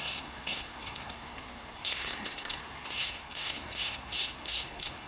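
Ratchet clicking as the screw of a car scissor jack is wound by hand: a few irregular clicks at first, then a steady run of about three clicks a second from about halfway in.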